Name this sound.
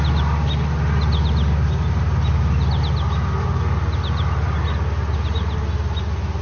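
honeybee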